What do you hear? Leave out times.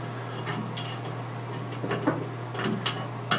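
Light, scattered clicks and taps of small parts being handled as pins are set into a tub grab bar's mounting rod.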